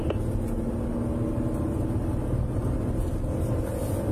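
Steady engine and road rumble inside a moving patrol car's cabin, with a single short click shortly after the start.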